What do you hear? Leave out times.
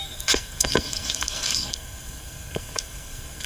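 Mostly quiet, broken by a few faint, scattered clicks and ticks.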